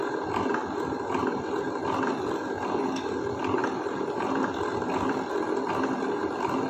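Hand-cranked centrifuge turning steadily: a continuous mechanical whir from its gears and spinning rotor head, with a faint regular pulse.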